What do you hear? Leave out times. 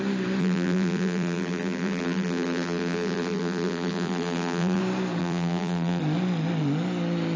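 Turbocharged diesel pickup engine at full throttle under heavy load, pulling a weight-transfer sled. A steady, loud engine note is joined by a thin high turbo whistle.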